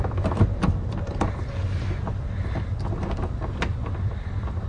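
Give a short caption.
Hand ratchet turning a 10 mm bolt on a car's underbody panel: scattered sharp clicks and small metal knocks.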